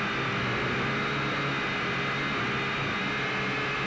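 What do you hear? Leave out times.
Syma X5C-1 quadcopter's motors and propellers whirring, picked up close by its onboard camera's microphone.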